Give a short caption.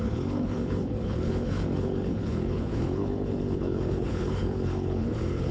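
Can-Am ATV engines (a Renegade X-MR 1000R and an Outlander 700 X-MR) revving up and down over and over as the quads plough through deep swamp water, with water splashing and spraying.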